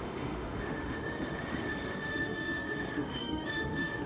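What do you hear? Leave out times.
Light rail tram running on street track: a steady rumble of wheels on rail.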